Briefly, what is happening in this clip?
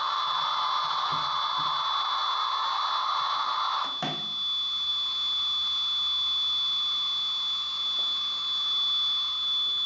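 SV-500 Geiger counter with an SBT-10 pancake tube sounding a steady high-pitched alarm tone over a dense crackle of rapid counts, from a radioactive sample in a jar held to the probe.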